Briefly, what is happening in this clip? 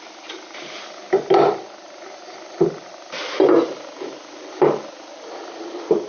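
A series of sharp clanks and knocks, metal against wood, from handling ratchet straps and hand tools on a wooden cabinet carcass.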